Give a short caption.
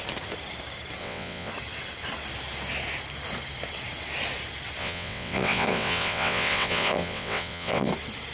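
A steady chorus of night insects, with scattered knocks, scrapes and rustles as a PVC tube eel trap is handled.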